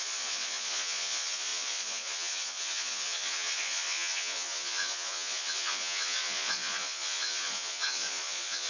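Raw tiger prawns sizzling in hot oil in a wok, a steady high hiss. In the second half a wok spatula scrapes and clicks against the wok as the prawns are stir-fried.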